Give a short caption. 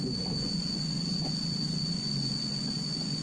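A steady low hum with a high, even insect whine above it, which barely wavers.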